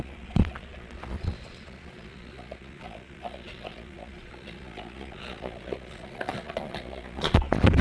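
Handling noise: knocks, taps and rustles from hands and a puppet being moved against the phone, with two sharp knocks early and a loud rapid cluster of thumps near the end.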